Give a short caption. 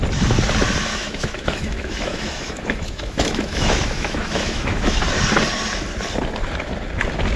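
Mountain bike ridden fast down a dirt trail: a steady rush of wind on the microphone over the rumble of tyres on dirt, with frequent small rattles and knocks from the bike over rough ground.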